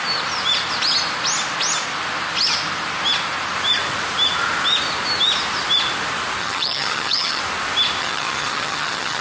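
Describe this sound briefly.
Birds chirping and calling over a steady background hiss of outdoor ambience.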